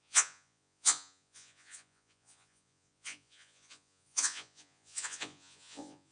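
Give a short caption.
Blue slime squeezed, pressed and pulled apart by hand, giving irregular sharp crackling and popping clicks.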